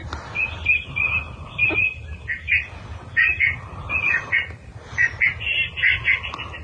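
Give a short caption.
Ducks calling: many short, repeated calls that come in quick runs, some bending up and down in pitch, over a low steady rumble.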